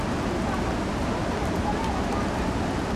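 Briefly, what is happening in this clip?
A waterfall and its mountain stream rushing steadily, an even hiss of falling water.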